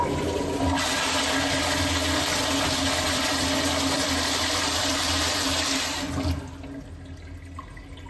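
Vortens Tornado commercial toilet flushing: a steady loud rush of water that drops off sharply about six and a half seconds in, leaving a quieter trickle.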